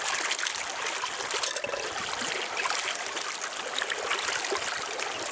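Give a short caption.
Camping pot being rinsed by hand in a shallow stream: splashing and sloshing water, with sharp splashes, over the steady running of the stream.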